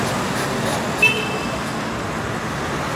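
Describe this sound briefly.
City street traffic at night: a steady wash of car engines and tyres on the road.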